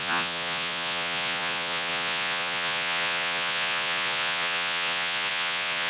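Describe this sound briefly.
Castillo fireworks tower burning: a loud, continuous hiss of spark fountains.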